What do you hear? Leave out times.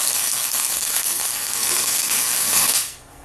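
Wire-feed MIG welder running a weld bead on a steel frame rail.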